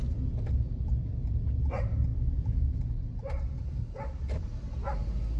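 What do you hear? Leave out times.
A dog barking, about seven short barks at irregular intervals, over the steady low rumble of a car driving slowly.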